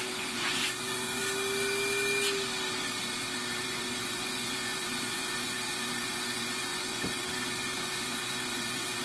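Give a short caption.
Vacuum motor of a vacuum seeder running steadily with a constant whine.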